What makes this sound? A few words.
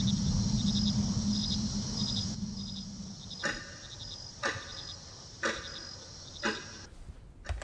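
keyboard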